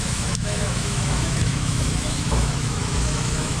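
Steady background din of a busy open-air market: a low rumble under an even hiss, with faint distant voices and a single sharp click about half a second in.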